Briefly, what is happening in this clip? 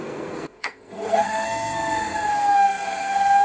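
Two light metal clinks as a brass workpiece is handled in a milling vise.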